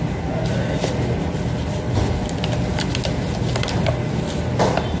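Steady low hum of a large indoor dining hall, with a few light clicks and taps from things handled at the table.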